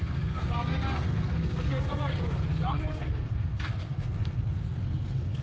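Honda motorcycle engine idling steadily while the bike stands still, with faint voices of people talking nearby.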